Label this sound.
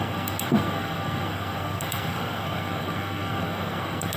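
computer mouse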